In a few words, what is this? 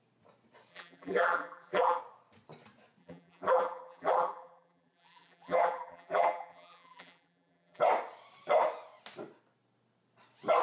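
dog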